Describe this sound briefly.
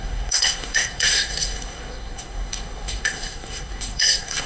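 Metal fork scraping and clicking against a plate several times while scooping up food.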